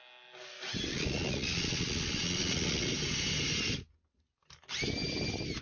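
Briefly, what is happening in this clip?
Workshop handling and cutting of a thin metal plate: scattered clicks, taps and short scrapes.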